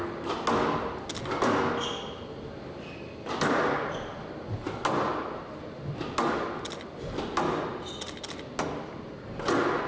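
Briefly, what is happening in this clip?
Squash rally.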